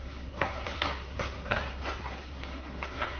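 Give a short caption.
Wire whisk beating cake batter in a mixing bowl: faint, irregular clicks and scrapes of the whisk against the bowl.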